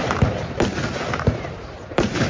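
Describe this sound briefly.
Röder 'Billich und Willich Nr. 6' category F2 firework battery firing.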